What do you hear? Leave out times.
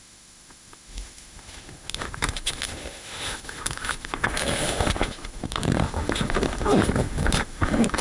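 Handling noise of a small camera being moved about.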